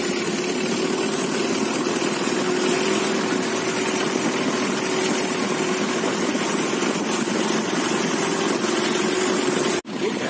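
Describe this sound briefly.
Motorboat engine running steadily, a constant drone over a rushing noise.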